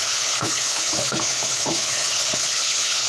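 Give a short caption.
Shredded cabbage sizzling in hot oil in a metal cooking pot.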